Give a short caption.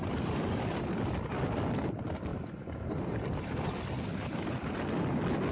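Loud, steady wind rush buffeting the microphone of a camera travelling along a highway, mixed with the rumble of the moving vehicle and its tyres on the road.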